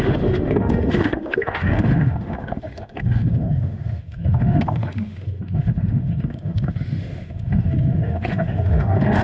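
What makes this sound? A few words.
underwater bubbles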